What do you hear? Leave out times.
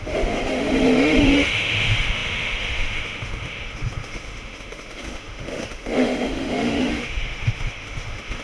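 Dirt bike engine heard from the rider's helmet, revving up and dropping back again and again as it is ridden hard over rough trail, with steady wind and road noise.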